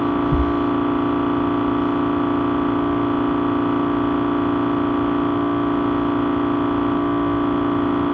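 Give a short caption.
Audio feedback: a steady, unchanging ring of several held tones at once.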